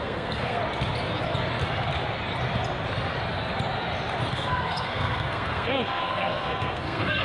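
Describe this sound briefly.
Busy volleyball tournament hall with many courts: a steady din of many voices carrying and echoing in the large room, mixed with ball hits and frequent short high-pitched squeaks and whistle tones from the courts.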